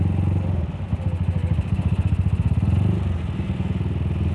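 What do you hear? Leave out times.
Suzuki Satria F150 single-cylinder engine, bored up to 200cc, running at low revs while the motorcycle creeps through slow traffic, the revs rising and falling a few times with the throttle.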